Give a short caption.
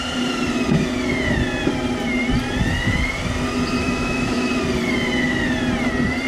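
Electric fishing reel winding in line under load.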